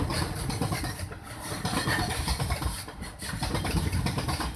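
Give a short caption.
Loaded container flat wagons of a long freight train rolling past: steel wheels rumbling and clattering on the rails.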